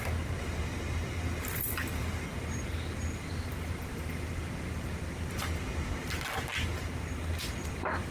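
Light handling noise from metal pool-wall parts: a few scattered short clicks and taps, two louder ones close together about two-thirds of the way in, over a low steady hum.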